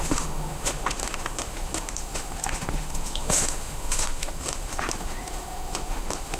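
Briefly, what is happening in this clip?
Biting and chewing a frozen ice cream bar with a hard green coating, picked up by a clip-on microphone: a dense run of sharp crunching and crackling clicks, with several louder bites among them.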